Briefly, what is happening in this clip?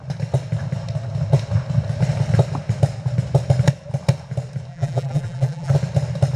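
Paintball markers firing.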